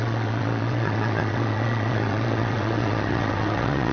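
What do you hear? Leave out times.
Renault Clio 2 RS four-cylinder engine heard from inside the cabin, pulling hard around a race circuit at a steady drone.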